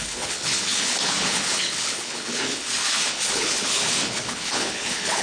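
Clear plastic pram rain cover rustling and crinkling as it is pulled and stretched over a carrycot, with a few louder crackles along the way.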